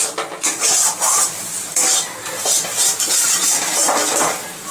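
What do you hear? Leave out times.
Metal spatula scraping and stirring a thick paste around a metal kadai in a run of irregular strokes. The paste is being stirred continuously so its water cooks off and it does not stick to the bottom of the pan.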